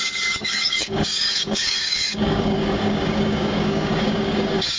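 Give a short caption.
Large abrasive grinding wheel grinding the edge of a steel mower scythe blade: a harsh rasping hiss of metal against the wheel.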